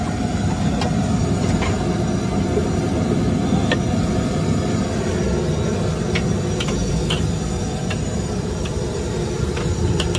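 Steady low roar from the LPG burner under a large iron kadai of hot oil where bhature are deep-frying, with scattered light clicks of a metal slotted spoon against the kadai.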